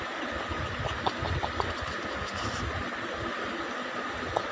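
Outdoor ambient hiss with low, uneven wind buffeting on the microphone, and a few faint short ticks about a second in and again near the end.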